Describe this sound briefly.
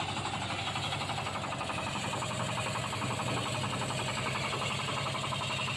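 Band sawmill running and cutting mahogany: the saw's steady mechanical noise and the sound of the blade through the wood over an engine's steady hum.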